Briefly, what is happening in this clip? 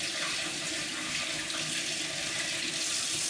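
Kitchen tap running into a sink while hands are washed under the stream.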